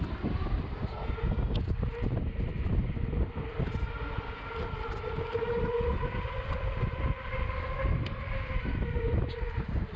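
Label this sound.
e-bike motor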